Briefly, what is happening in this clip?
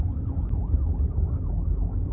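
Road noise inside a moving car's cabin, a steady low rumble.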